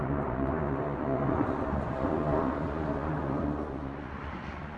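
Jet engines of a four-engined Boeing 747 freighter climbing overhead after takeoff: a steady, loud roar with a droning tone through it, dropping away about four seconds in.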